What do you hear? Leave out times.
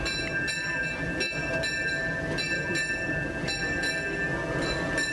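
Cab of a narrow-gauge steam locomotive under way.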